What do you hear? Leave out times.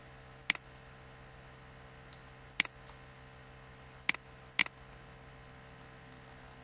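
Computer mouse clicking: about a dozen sharp single clicks at uneven intervals, with a few fainter ticks, over a steady low electrical hum.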